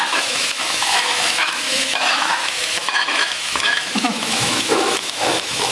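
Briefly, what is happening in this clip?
Metal spatula stirring and scraping chopped ingredients around a wok as they sizzle in hot oil: a steady frying hiss broken by frequent scrapes and clinks of metal on the pan.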